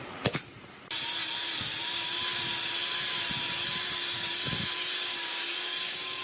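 A pneumatic brad nailer fires once, a sharp double crack about half a second in. From about a second in, a handheld power sander with a round sanding pad runs steadily against wood, with a constant whine over the noise.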